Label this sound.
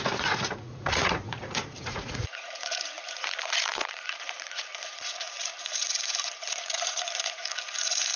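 paper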